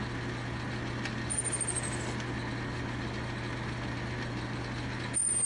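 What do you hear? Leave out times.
A 10-inch Logan metal lathe running steadily with a constant motor hum while a threading tool cuts a 14 TPI thread in an aluminium part.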